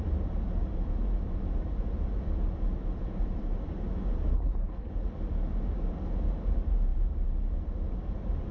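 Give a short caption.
Steady low road and engine rumble of a car driving through city traffic, heard from a dashboard camera inside the car.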